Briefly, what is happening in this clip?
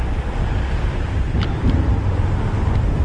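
Steady low rumble of a car driving along a country lane: engine and road noise, with wind on the microphone.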